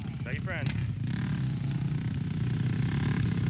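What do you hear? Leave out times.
Racing vehicle engines on a dirt track. One accelerates hard.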